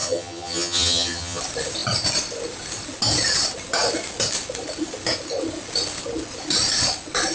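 Steel ladle scraping and knocking against a stainless steel kadai while stirring chopped garlic and onions frying in oil. The scrapes and clinks come irregularly, roughly one every second or so.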